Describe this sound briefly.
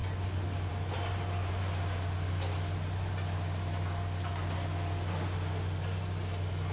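Heavy excavator diesel engine running steadily under hydraulic load, a constant low drone, with a few sharp metallic clanks and bangs scattered through it as the scrap shears cut and handle steel girders.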